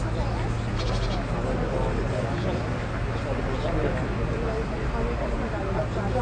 siting not do far from the entrance to inner castle yard
Malbork, Poland, 13 August 2014